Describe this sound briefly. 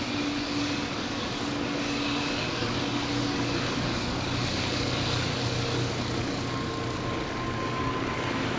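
Jet airliner's engines passing.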